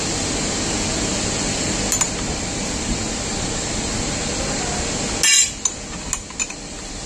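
Metal tools clinking against a brush cutter's line-trimmer head as its nut is tightened with a wrench and locking rod: one click early, a brief loud metallic clatter about five and a half seconds in, then a few lighter clicks, over a steady background hum.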